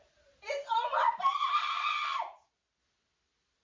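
A woman screaming once, a high-pitched held scream of about two seconds starting about half a second in, which cuts off suddenly.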